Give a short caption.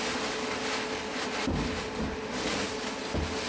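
Plastic wrapping rustling as it is pulled off a computer tower case.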